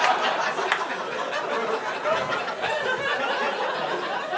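Comedy club audience laughing after a punchline, the laughter tailing off into scattered chuckles.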